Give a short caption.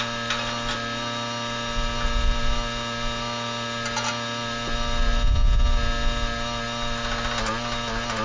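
A steady machine hum with several even overtones.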